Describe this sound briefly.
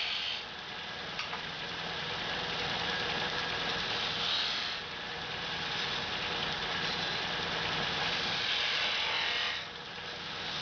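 Wood lathe running while a turning tool cuts a spinning wooden spindle: repeated rasping passes of the tool shaving the wood over the lathe's steady running drone.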